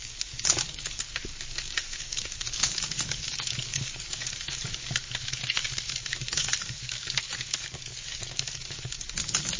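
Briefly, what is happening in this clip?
Wood fire burning in a fireplace: logs crackling steadily with frequent sharp snaps over a soft hiss.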